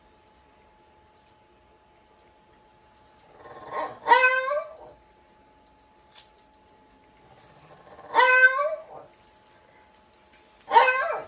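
Dog whining in four high-pitched cries of about a second each, spaced a few seconds apart, while its leg is held and wrapped in a padded bandage.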